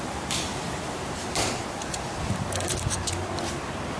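A football kicked on a tiled floor: one sharp thud about one and a half seconds in, then a quick run of light knocks and rattles near the end.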